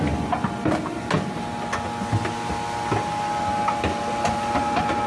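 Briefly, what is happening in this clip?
Scrap metal baler's hydraulic power pack running with a steady hum of several tones, with scattered sharp clicks and knocks.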